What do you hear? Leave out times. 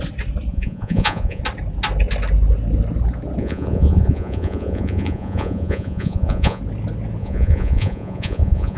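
Car engine and tyre noise heard from inside the cabin while driving: a steady low drone, with scattered short clicks and knocks.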